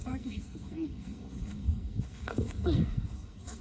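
An Easton 360 youth baseball bat striking a baseball once, a short knock about two and a half seconds in; it is a poor hit, not squarely on the barrel.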